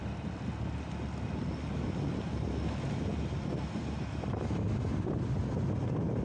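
Wind buffeting the microphone on a moving motorcycle, with the engine running steadily underneath.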